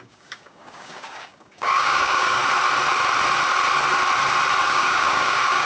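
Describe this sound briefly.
Small bench milling machine running, an end mill taking facing cuts on a small metal bearing-cap casting held in a vise.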